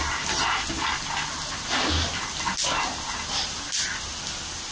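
A metal spoon stirring peanuts and green chillies roasting in a pan, over a light steady hiss. The spoon clicks sharply against the pan, loudest about three and four seconds in.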